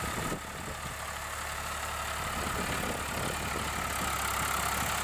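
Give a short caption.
Diesel tractor engine running steadily under load as it pulls a rotary tiller through a flooded paddy field.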